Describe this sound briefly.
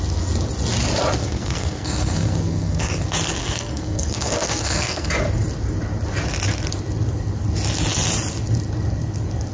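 Rolled meat kebabs sizzling on skewers over hot charcoal, with fat crackling and popping at irregular moments over a low steady hum.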